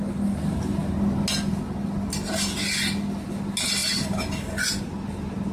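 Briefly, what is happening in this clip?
Spoon clinking and scraping in a metal dog bowl as an Old English Sheepdog eats from it.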